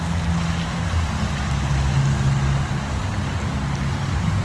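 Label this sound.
engine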